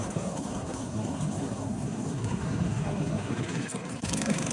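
Fishing boat engine running as the boats move through broken lake ice, a steady dense noise that changes abruptly about four seconds in.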